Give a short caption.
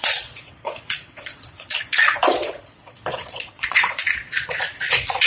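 Eggs frying in hot oil in a frying pan, sizzling and spattering in irregular crackles. Mixed in are sharp taps of a steel spoon cracking an egg shell open, and the eggs dropping into the oil.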